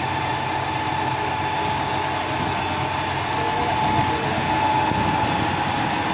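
Container reach stacker's diesel engine running steadily, with a constant high whine over the low drone.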